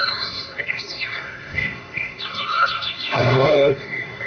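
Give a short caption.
Several birds chirping and calling, with short rising and falling notes and rapid trills.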